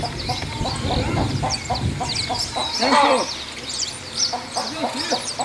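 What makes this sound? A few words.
chicken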